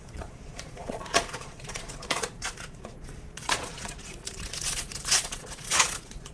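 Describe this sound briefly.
A trading card box and its pack being opened by hand: cardboard and a pack wrapper rustling and tearing in short irregular bursts, with cards rubbing against each other as they are slid out.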